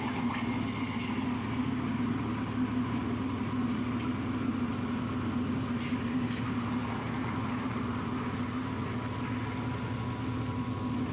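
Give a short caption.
Electric soybean grinder starting up and running steadily as it grinds soaked soybeans with water into raw soy milk: a constant motor hum under a grinding whirr.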